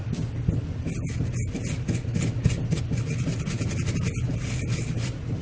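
Cleaning brush scrubbing the cylinder of an H&R Model 922 .22 revolver in quick back-and-forth scratchy strokes, starting about a second in and stopping shortly before the end. A steady low hum runs underneath.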